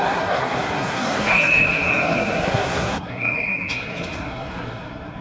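A referee's whistle blown twice: two short, steady, high-pitched blasts about two seconds apart, over continuous background noise.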